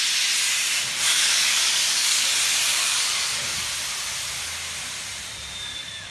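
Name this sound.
steam locomotive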